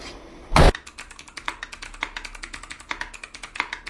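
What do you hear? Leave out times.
Fast typing on a computer keyboard: a quick stream of key clicks.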